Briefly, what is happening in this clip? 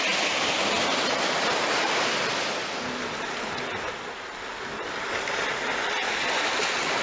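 Small sea waves breaking and washing up a dark sand and pebble beach.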